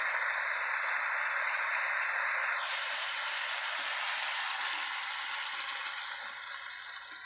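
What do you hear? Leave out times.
A pan of spiced tuna roe in curry sauce sizzling and bubbling over a gas flame.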